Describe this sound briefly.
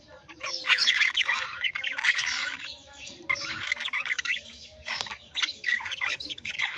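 Budgerigars chattering, in bursts of rapid warbling chirps and squawks.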